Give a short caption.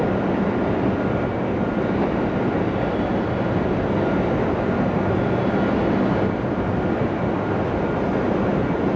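JR West 681- and 683-series electric express train running on the rails.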